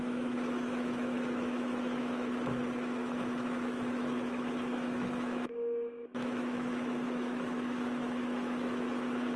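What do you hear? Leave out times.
Chicken adobo simmering in its soy-vinegar sauce in a nonstick pan, a steady sizzle, over a steady low hum.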